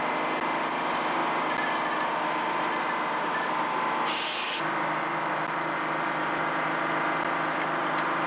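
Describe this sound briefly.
Antique Frick circular sawmill running.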